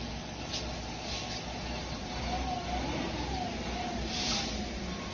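Heavy diesel construction equipment, an excavator and a dump truck, running with a steady low rumble and a few clanks of machinery. Near the end a reversing alarm starts beeping in short, evenly spaced beeps.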